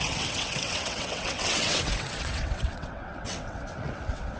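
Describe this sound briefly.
Rustling and handling of a velvet suit's fabric.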